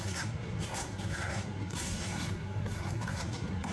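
Metal spoon stirring thick gram-flour batter in a stainless-steel pot, with irregular scrapes and clinks against the pot's sides and bottom.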